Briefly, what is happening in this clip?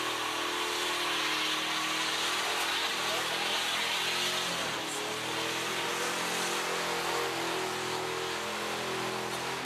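A car engine held at high revs during a burnout, its pitch wavering slightly, with the rear tyres spinning and squealing on the asphalt in a continuous hiss.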